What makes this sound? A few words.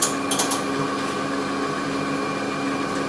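control knob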